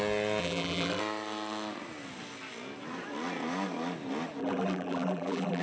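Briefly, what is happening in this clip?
Radio-controlled model airplane's engine running through aerobatic passes.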